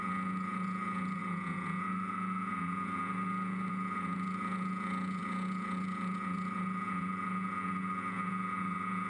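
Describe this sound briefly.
Multirotor tricopter's electric motors and propellers, heard from its onboard camera, running with a steady buzzing whine whose pitch wavers slightly as the throttle changes.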